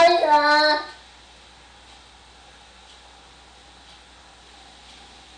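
A loud, high-pitched, drawn-out wordless call that steps down in pitch and stops about half a second in, followed by quiet room tone.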